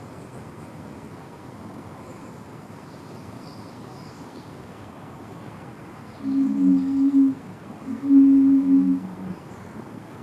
Spark Bridge - Bamboo Wind Flutes
Five 10' high home-made bamboo wind flutes standing vertically in a circle of about 2m diameter. Four thick and one thinner bamboo flute. The wind was rising during the afternoon, a precursor to storm Ciara. The higher pitched notes come from the thinner bamboo. If you would like to commission a set of these wind flutes, then please get in touch.
(SDMixpre10 + 2 spaced DPA4060)